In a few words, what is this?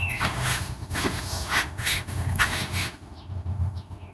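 plastic packaging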